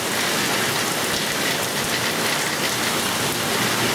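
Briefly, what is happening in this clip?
Heavy thunderstorm rain pouring steadily onto garden foliage and the ground, a dense even hiss that does not let up.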